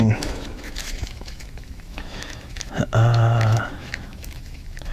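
Trading cards being handled and laid out: soft rustling and small clicks. A man's short voiced sound at the very start and a held low 'uhh' about three seconds in.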